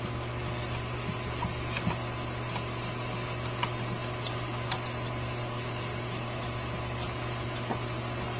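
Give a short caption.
Steady electrical hum and hiss of the workbench room, with faint scattered clicks of a screwdriver driving small screws into a Holley 4000 carburetor's secondary diaphragm housing.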